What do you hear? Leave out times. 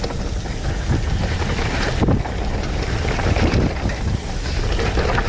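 Wind buffeting the action camera's microphone and mountain bike tyres rumbling over a dirt trail, with frequent knocks and rattles from the bike over bumps.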